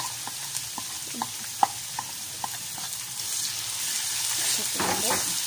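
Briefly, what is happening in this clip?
Chopped onions sizzling in hot oil in a wok, on top of garlic fried golden, with a wooden spatula clicking and scraping against the pan as they are stirred.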